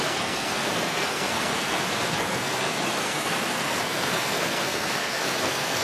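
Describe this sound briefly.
A waterfall plunging into a rock pool: a steady, unbroken rush of falling water.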